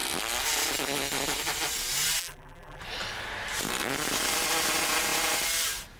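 Cordless drill/driver running in two bursts, the first about two and a half seconds long and the second starting about three and a half seconds in, as screws are driven through a wooden support batten into the wall.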